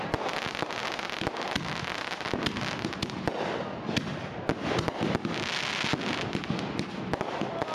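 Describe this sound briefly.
Aerial fireworks bursting in quick succession: many sharp bangs overlapping, over a continuous crackle of crackling stars.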